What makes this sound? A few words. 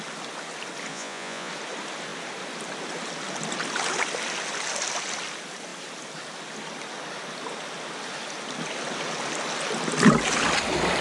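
waves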